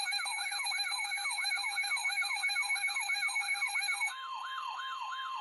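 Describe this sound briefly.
Midland NOAA weather radios alarming for a severe thunderstorm warning.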